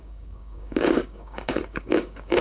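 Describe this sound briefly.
Close-miked ASMR eating sounds.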